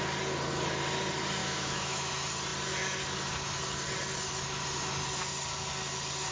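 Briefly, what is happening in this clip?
Pressure washer's twin-headed turbo lance blasting block paving: a steady hiss of the water jets on the blocks, swelling and fading slowly as the lance sweeps, over the constant hum of the machine.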